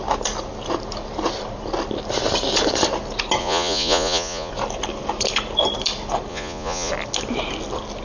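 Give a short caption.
Close-up eating sounds of spicy instant noodles: slurping, wet chewing and smacking, with forks clicking against plates, as many short sharp sounds scattered throughout.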